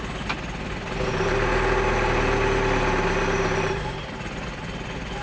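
Heavy diesel truck engine running, revved up just over a second in and held steady for nearly three seconds with a faint high whine, then dropping back to idle about four seconds in.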